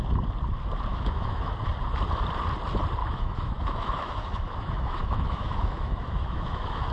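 Strong wind buffeting the microphone, with choppy lake water lapping against the shore rocks.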